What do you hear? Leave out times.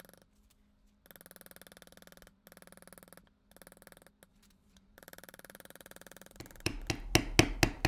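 A faint steady sound comes and goes in short stretches with silent gaps.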